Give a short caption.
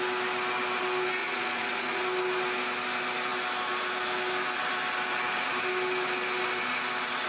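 Electric plunge router running steadily with a dovetail bit, cutting half-blind dovetails in oak through a dovetail jig template: an even motor hum with one held tone that swells and fades as the bit is pushed through the wood.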